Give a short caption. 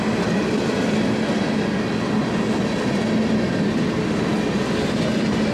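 Loaded open hopper cars of a long freight train rolling steadily past at about 32 mph, a continuous rumble and rattle of wheels on rail.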